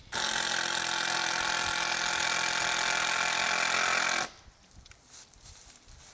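Cordless power drill driving a screw into the wooden door frame, running steadily for about four seconds, starting and stopping abruptly.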